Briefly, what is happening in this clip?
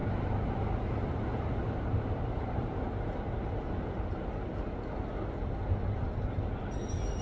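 Heritage diesel multiple unit's engines running loud and steady beside the platform.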